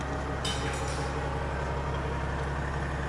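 A machine running with a steady low, even drone, with a brief light clatter about half a second in; the drone drops off suddenly just before the end.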